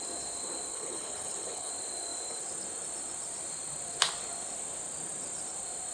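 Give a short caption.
Steady high-pitched chorus of insects chirring in the fields.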